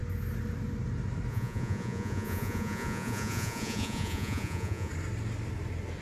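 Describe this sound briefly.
GE GEU-40 diesel-electric locomotive passing at speed.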